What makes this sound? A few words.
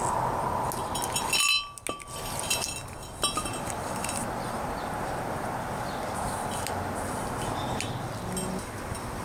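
metal clink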